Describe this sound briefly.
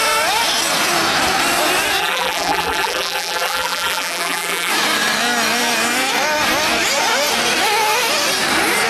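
Several 1:8-scale nitro RC buggies' small two-stroke glow engines racing together, a high, buzzing whine whose pitch keeps rising and falling as the cars accelerate and brake through the corners.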